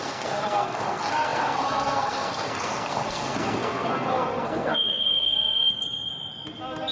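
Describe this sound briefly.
Indoor basketball game sounds in a gymnasium: a basketball bouncing on the court and players and bench voices talking and calling out throughout.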